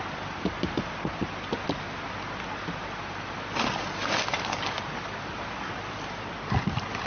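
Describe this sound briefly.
Footsteps and rustling through dry leaf litter and forest undergrowth, with crackling leaves and twigs and scattered sharper cracks.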